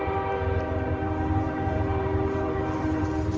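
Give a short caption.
A long sustained chord of several steady tones over a deep steady rumble, starting abruptly after a moment of silence.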